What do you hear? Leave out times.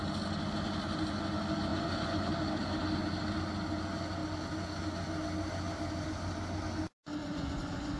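A self-propelled John Deere forage harvester chopping maize, together with the tractors hauling alongside it. The sound is a steady, loud diesel engine drone with a humming tone over the rush of the chopper and crop.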